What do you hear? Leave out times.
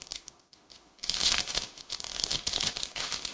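Trading card booster pack being torn open and its wrapper crinkled.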